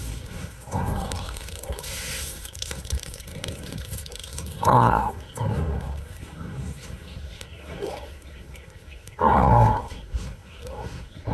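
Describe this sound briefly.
White rhino cow in labour, her calf's amniotic sac emerging, giving short pitched calls as she strains.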